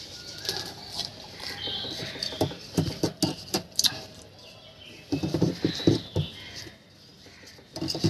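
Potting mix pattering into a coir-lined wire frame and being poked down with a metal rod: soft rustling and crackling with sharp clicks of metal against the wire. Birds chirp in the background.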